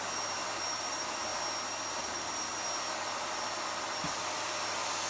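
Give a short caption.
Hoover Performer bagged cylinder vacuum cleaner running with a steady rush of air and a constant high whine while its floor tool is worked over a doormat.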